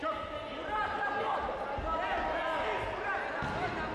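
Echoing sports-hall sound during a Muay Thai bout: short calls and chirps throughout, with a sharp knock just after the start and low thuds from the ring about halfway and near the end.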